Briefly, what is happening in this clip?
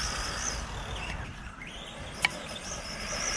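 The electric motor and drivetrain of a Schumacher Top Cat 2WD RC buggy whining up and down as it accelerates, brakes and turns on grass, the pitch rising and falling with each burst of throttle.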